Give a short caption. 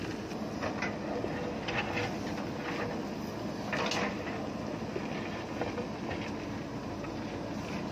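JCB backhoe loader's diesel engine running steadily under load as the backhoe bucket digs and scrapes through loose broken stone, with repeated clatter and knocks of rock against steel.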